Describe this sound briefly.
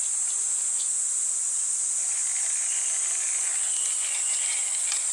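Steady high-pitched chorus of insects.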